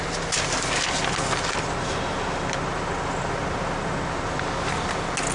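Lorry's diesel engine idling steadily, heard from inside the cab, with a scatter of light clicks and paper rustling as sheets of delivery paperwork are handled.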